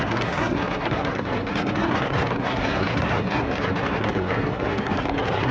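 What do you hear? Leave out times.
Wind buffeting the microphone of a camera moving along a road, a steady heavy rush over the low running noise of the vehicle carrying it.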